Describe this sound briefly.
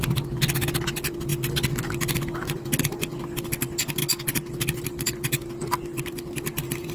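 A metal fork clinking and scraping rapidly against a ceramic bowl while beating raw eggs with minced pork, tomato and onion, many quick irregular clicks over a steady hum.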